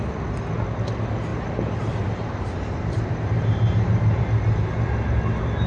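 Steady low rumble of outdoor background noise, a little louder just past the middle, with a few faint clicks.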